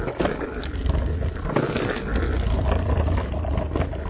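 Scooter rolling over paved street stones: a steady low rumble with scattered rattles from the wheels and frame.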